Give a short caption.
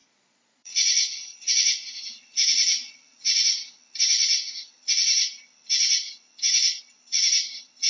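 Katydid stridulating.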